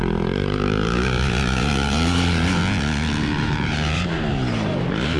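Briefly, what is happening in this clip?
Stark Varg electric motocross bike being ridden on a dirt track: a high motor whine that rises and falls with the throttle, under wind and drivetrain noise.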